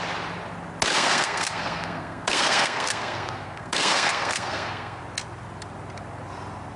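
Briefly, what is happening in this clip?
Smith & Wesson 916A 12-gauge pump-action shotgun firing high-brass shells.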